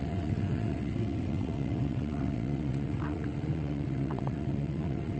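Steady low engine rumble with a faint even hum and no change in pitch, likely construction machinery working on the road, with a few faint clicks around the middle.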